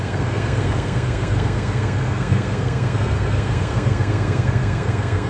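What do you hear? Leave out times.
Steady low road and engine rumble of a moving car, heard from inside the cabin.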